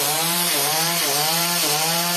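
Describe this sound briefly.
Large two-stroke chainsaw with a long bar cutting through a big log under load.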